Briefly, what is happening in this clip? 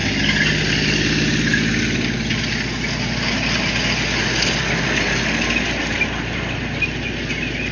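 WWII tracked light tanks, among them an M5A1 Stuart, driving on gravel: engines running steadily under the clatter of the tracks.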